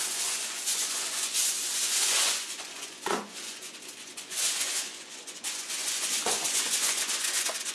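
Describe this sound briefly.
Sheet of aluminium kitchen foil rustling and crinkling as it is handled and pressed down around the rim of a glass baking dish.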